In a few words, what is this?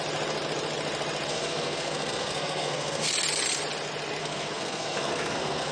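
factory machinery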